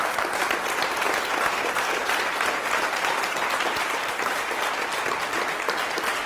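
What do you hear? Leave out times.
Audience applauding.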